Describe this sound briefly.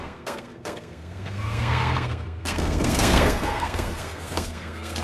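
Gunfire in a film's street shootout.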